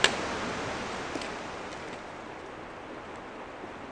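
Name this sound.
ambience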